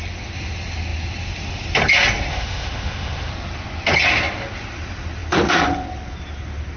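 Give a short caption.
Heavy pickup truck with a 7.3-litre gas V8 rolling slowly across a truck weigh scale.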